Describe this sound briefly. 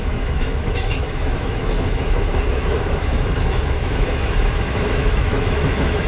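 Moving passenger express train running steadily on the rails.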